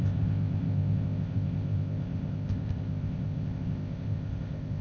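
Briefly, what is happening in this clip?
Steady low rumble of jet engines and airflow heard inside the cabin of an Airbus A380 in flight, the Engine Alliance GP7200 turbofans running evenly in the climb after takeoff.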